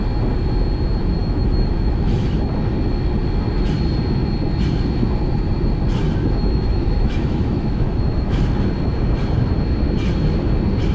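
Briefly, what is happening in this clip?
Rio Grande Southern No. 20, an 1899 4-6-0 steam locomotive, running, heard from its cab: a steady rumble with regular clicks.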